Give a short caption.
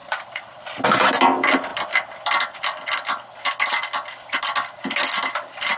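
Scattered small metallic clicks and ticks of hands threading a brass hose fitting into the lathe's coolant tap block.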